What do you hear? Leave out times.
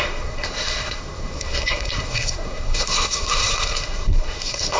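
Cookware being handled.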